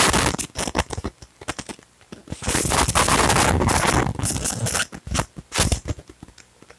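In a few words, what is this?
rustling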